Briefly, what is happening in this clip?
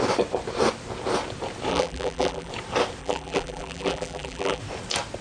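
Close-up eating sounds.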